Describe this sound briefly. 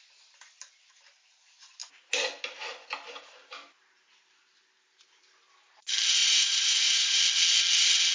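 Light clicks and scrapes of metal parts being handled.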